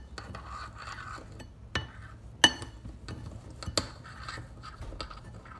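Metal spoon stirring crushed biscuit crumbs and melted butter in a ceramic bowl: soft scraping and gritty stirring, broken by a few sharp, ringing clinks of the spoon against the bowl, the loudest about two and three and a half seconds in.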